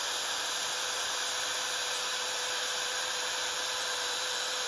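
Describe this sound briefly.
CNC router spindle with a 4 mm up-cut bit milling 6 mm aluminium sheet, a steady whir and hiss that stays level throughout.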